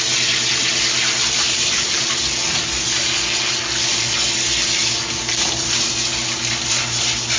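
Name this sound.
water spray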